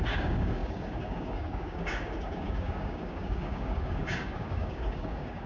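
CSX freight train rolling past, a steady rumble of wheels on rail, with a short, sharp high-pitched sound three times about two seconds apart.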